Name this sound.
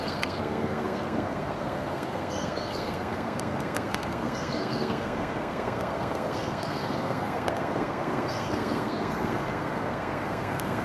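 bird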